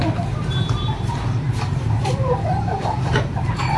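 Domestic chickens clucking faintly, with a few light clicks and knocks in between.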